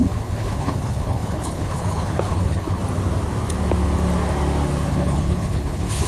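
A steady low background rumble, with two faint clicks of utensils against a glass bowl about midway and a slurp of noodle soup at the very end.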